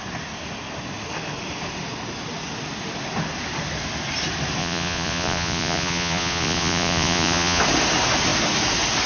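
Steam tank locomotive drawing slowly into the station towards the listener, its steam hiss and running noise growing steadily louder as it comes closer, with a few faint knocks.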